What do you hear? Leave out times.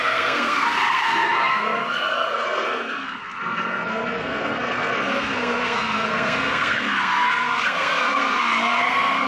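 A drifting car's tyres screech without a break, while its engine revs up and down over and over.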